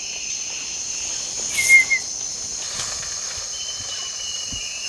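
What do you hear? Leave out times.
Tropical rainforest ambience.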